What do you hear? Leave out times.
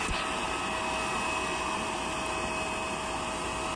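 E.464 electric locomotive's blowers and electrical equipment running with a steady whine and rush of air.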